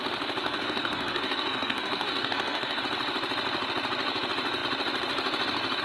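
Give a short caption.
Boat engine running steadily with a rapid knocking chug.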